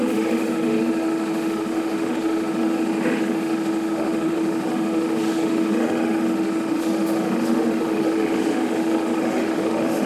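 Hydraulic pump of an FIE universal testing machine running with a steady hum as it drives the ram during a tension test.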